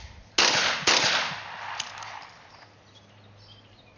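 Competition skeet double from an over-and-under shotgun: two loud shots about half a second apart, each ringing out in a long fading echo, then a fainter sharp crack about a second later.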